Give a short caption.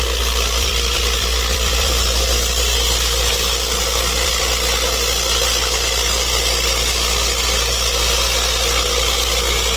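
Lot-O vibratory rock tumbler running on medium grit, its barrel loaded with Bahia agates, ceramic media and 120/220 silicon carbide: a loud steady low hum with a dense, even hiss of the load churning.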